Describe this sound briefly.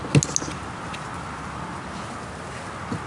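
Clusters of sharp taps and knocks from a dog's paws stepping on and off a hollow plastic tub, coming in several irregular bursts of a few strikes each.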